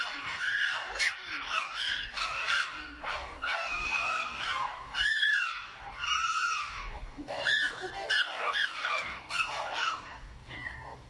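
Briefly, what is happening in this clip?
A group of chimpanzees screaming in a fight over food, many shrill, arching calls overlapping one another.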